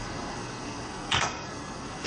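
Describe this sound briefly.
Key clicks on a Corsair Strafe mechanical gaming keyboard.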